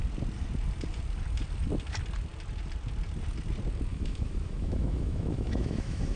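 Wind buffeting the microphone during a bicycle ride: a constant low rumble, with scattered small clicks and rattles from the moving bike.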